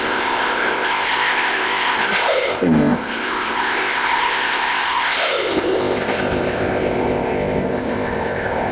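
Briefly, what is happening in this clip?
Nissan R32 Skyline's turbocharged RB20DET straight-six running hard on track through a 3-inch turbo-back exhaust, revs climbing and dropping several times with gear changes.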